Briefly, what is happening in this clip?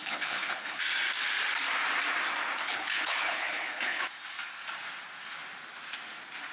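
Skateboards rolling on a smooth concrete floor, with about seven sharp clacks of boards popping and landing flatground flip tricks, each one echoing off the concrete walls and ceiling.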